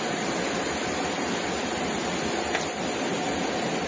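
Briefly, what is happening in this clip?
Metal lathe running steadily as it turns a small metal valve cone for a high-pressure hand pump.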